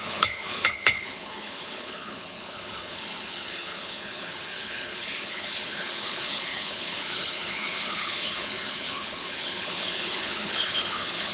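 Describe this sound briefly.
Steady rasping, hissing workshop noise.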